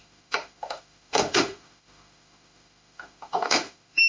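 AAA alkaline batteries being pressed into the plastic battery holder of a smart lock cylinder, giving a series of short sharp clicks and knocks in small clusters. A brief high tone sounds near the end.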